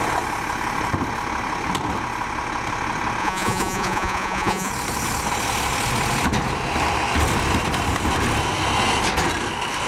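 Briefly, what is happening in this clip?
E-Z Pack rear-loader garbage truck's diesel engine running steadily.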